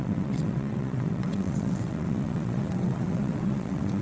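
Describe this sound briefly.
Steady low mechanical hum, with a few faint clicks scattered through it.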